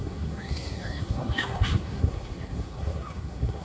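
Wind buffeting the phone's microphone in a low rumble, with a few brief high chirping calls about a second in.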